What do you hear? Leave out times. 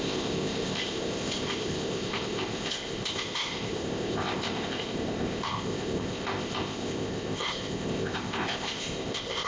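Ceramic plates and bowls clinking against each other and a plastic dish rack as they are loaded, with water spraying from a pre-rinse hose onto a stainless-steel counter, over a steady machine hum.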